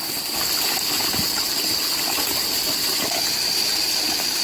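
Water trickling and running through a flooded, muddy terraced paddy field, with a steady high-pitched hum over it and a few faint knocks.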